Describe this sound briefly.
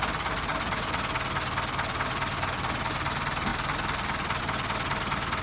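Ford 6610 tractor's four-cylinder diesel engine running loud and steady.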